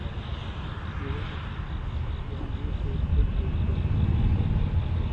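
John Deere four-track tractor's diesel engine running under load as it pulls an air cart and implement through field stubble: a steady low rumble that grows louder over the few seconds.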